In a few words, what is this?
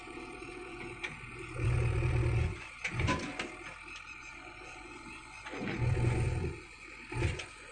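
backhoe loader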